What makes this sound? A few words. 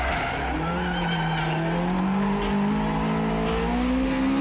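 car engine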